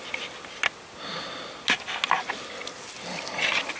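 Footsteps and rustling on woodland leaf litter, with three sharp cracks in the first half, the loudest about a second in.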